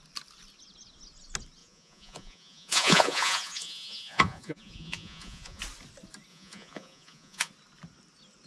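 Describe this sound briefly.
Outdoor pond ambience: a steady high-pitched insect drone, water sloshing against a kayak, and scattered small clicks.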